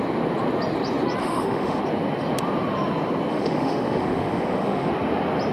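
Steady outdoor background rush at an even level, with a few faint, short, high bird chirps.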